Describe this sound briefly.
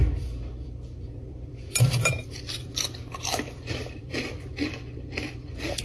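Crunchy red corn-puff snacks being bitten and chewed: quick, irregular crunching for most of the stretch.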